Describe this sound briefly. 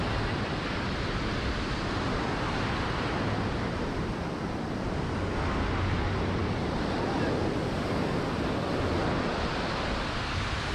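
Ocean surf washing onto a sandy beach, a steady rushing noise, with wind rumbling on the microphone.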